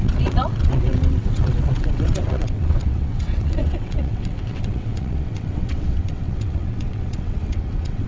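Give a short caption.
In-cabin running noise of a first-generation Honda CR-V (RD1) driving on snowy roads.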